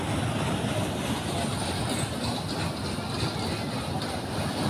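Fairground ride running at speed: a loud, steady rumble and rush of the cars moving along their track.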